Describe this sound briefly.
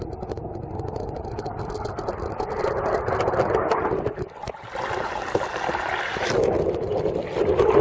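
Pond pump running with a steady hum, heard through the water by a submerged camera.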